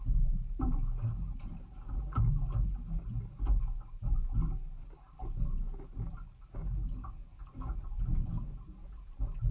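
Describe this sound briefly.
Wind buffeting the microphone and water slapping against the hull of a small boat at sea, in uneven rumbling swells.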